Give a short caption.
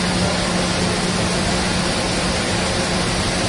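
Pietro Carnaghi ATF-14 TM CNC vertical turn-mill center running under power: a steady low hum over an even machinery hiss.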